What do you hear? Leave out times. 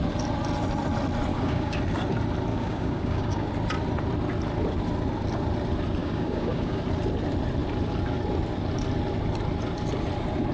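Honda 30 hp four-stroke outboard motor running steadily, with water washing along the hull.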